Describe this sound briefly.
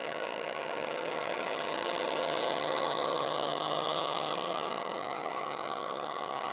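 Sound-decoder diesel engine of an Irish Rail A class model locomotive working a train, its engine note climbing in pitch as it powers up.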